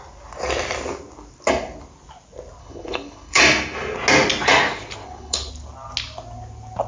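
Eating sounds: noodles slurped and chewed, with a metal spoon scraping and clicking against a steel plate, loudest a little past the middle.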